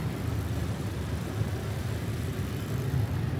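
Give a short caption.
Motorcycle riding through city traffic: its engine and the road noise run steadily, with other cars and motorbikes around.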